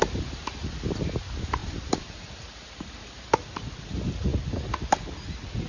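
Tennis balls being bounced and struck with rackets on a grass court: several short, sharp pops spread over a few seconds. Under them, gusty wind rumbles on the microphone.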